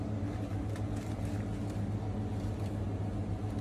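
A steady low hum from a running electric motor, with a light hiss over it and a few faint clicks of handling in the first half.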